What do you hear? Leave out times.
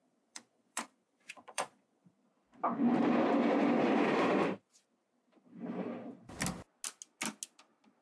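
Small magnetic balls snapping together in sharp single clicks.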